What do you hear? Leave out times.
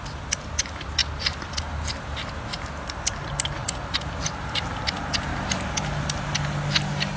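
Kitten lapping liquid from a bowl.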